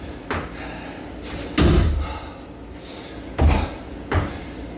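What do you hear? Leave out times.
Repeated box jumps onto a homemade wooden plyometric box.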